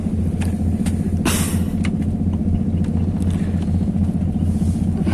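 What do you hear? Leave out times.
A small engine running steadily, a low pulsing drone that holds throughout.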